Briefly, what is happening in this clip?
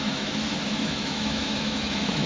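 Minced meat frying in a pan, a steady sizzling hiss over a low hum.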